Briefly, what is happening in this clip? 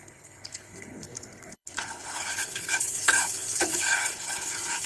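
Butter melting in a hot pan.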